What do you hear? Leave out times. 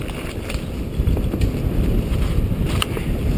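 Mountain bike riding down a leaf-covered dirt singletrack: tyre and trail rumble mixed with wind buffeting the camera microphone.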